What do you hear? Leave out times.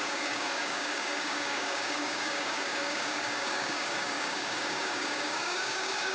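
Vitamix blender running at high speed, blending cut-up fruit and soy milk into a shake.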